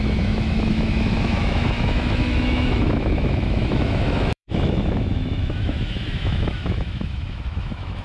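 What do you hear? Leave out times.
Kawasaki Versys-X 300's parallel-twin engine running as the motorcycle is ridden.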